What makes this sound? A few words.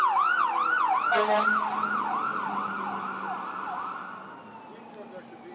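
siren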